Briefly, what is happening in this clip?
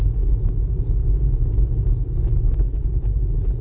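Bicycle rolling over cobblestones, picked up by a bike-mounted camera: a loud, steady low rumble with small rattling clicks as the wheels and frame shake over the stones.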